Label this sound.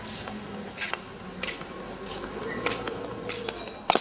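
traffic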